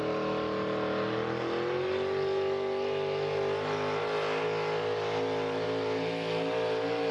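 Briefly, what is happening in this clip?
Classic modified pulling tractor engine rumbling low with wind on the microphone.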